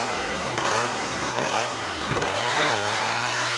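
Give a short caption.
Hillclimb motorcycle engine run hard at full throttle up a steep hill, its pitch rising and falling as the bike bucks and the rear wheel spins.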